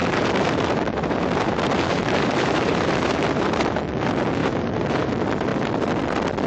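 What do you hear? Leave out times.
Stormy wind blowing hard over the microphone: a loud, steady rushing noise with no letup.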